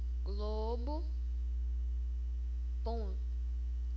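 Loud, steady electrical mains hum, a low drone that never changes, with a faint steady higher tone over it. A voice speaks briefly twice over the hum.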